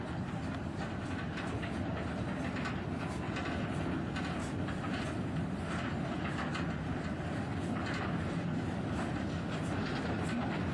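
Long train of steel narrow-gauge tipping skip wagons clattering and clanking over the rails behind a small steam locomotive, with many sharp metallic clicks. It grows slightly louder as the train approaches.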